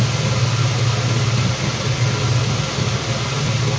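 A steady low mechanical hum, with firm tofu slices frying in a little oil in a wok, an even soft sizzle underneath.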